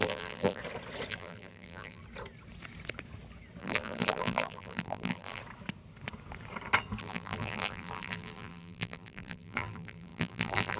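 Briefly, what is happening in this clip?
Water sloshing and splashing in a bucket of caught fish as it is tipped out into a foil tray, with irregular knocks and louder splashes in bursts.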